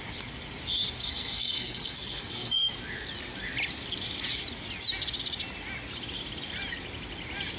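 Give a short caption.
Bush ambience: a steady high-pitched insect drone with short bird chirps and calls scattered through it, a few of them louder and sharper than the rest.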